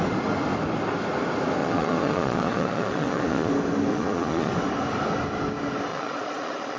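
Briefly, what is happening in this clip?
Trams running along street tracks, a steady rumble of wheels and motors mixed with city traffic.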